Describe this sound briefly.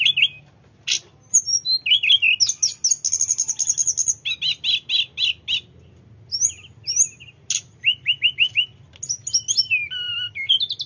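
A caged male hill blue flycatcher (tledekan gunung) singing in full. Phrase follows phrase with only short gaps: clear high whistles that glide up and down, mixed with fast rolling trills and chatter.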